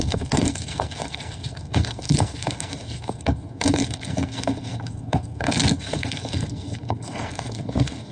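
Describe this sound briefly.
Hands crushing soft white chalk blocks into powder.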